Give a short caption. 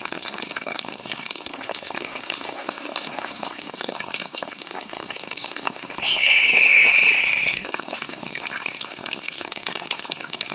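Thin stream of water from a small homemade pump's pipe pouring into a shallow sand pond, a steady trickling splash.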